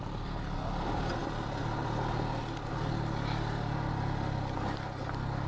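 Motorcycle engine running steadily while the bike is ridden, a continuous drone at an even pitch and level.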